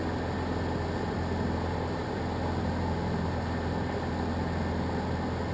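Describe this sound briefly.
SD-1 Minisport ultralight's engine and propeller droning steadily in flight, mixed with rushing airflow, heard inside the small cockpit.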